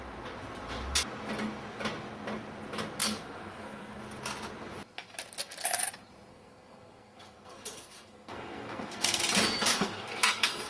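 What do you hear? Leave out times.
Bally slot machine worked by its handle.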